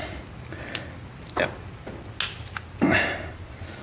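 Small flathead screwdriver tips clicking against a plastic wiring connector block as they pry at a plug's locking tabs, with a short scrape about three seconds in. The clicks are faint and irregular, and the plug has not yet released.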